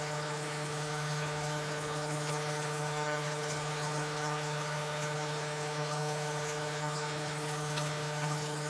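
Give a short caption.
Steady electrical hum with a stack of even overtones over a faint hiss: the noise floor of the recording, which the uploader puts down to a new microphone under test.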